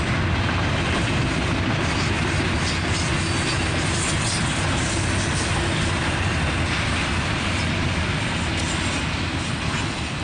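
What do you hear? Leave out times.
Double-stack intermodal freight cars rolling past on the rails.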